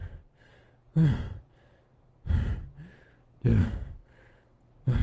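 A voice performing exhausted gasps and groans: five heavy gasping breaths about a second and a quarter apart, each falling in pitch.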